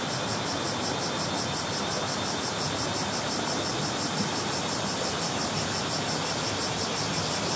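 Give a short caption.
Small shallow stream running steadily over stones, a little stronger than a trickle, with a chorus of cicadas buzzing in a rapid, even pulsing high above it.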